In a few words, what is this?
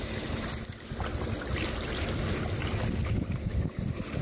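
wind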